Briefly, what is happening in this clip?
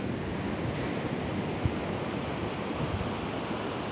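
Wind on a clip-on microphone mixed with small surf breaking on a sandy beach.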